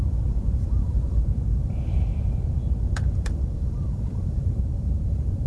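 Wind buffeting the microphone: a heavy, steady low rumble. Just past the middle, two light clicks about a third of a second apart as a cup is set down on a small camp table.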